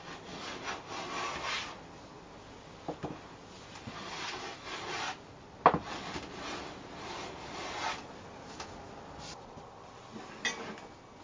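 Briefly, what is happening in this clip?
A hand brushing and rubbing wood shavings across a flat wooden panel in hissy sweeping strokes.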